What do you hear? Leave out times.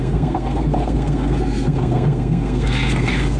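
Old Toyota car's engine running steadily as the car drives, heard from inside the cabin.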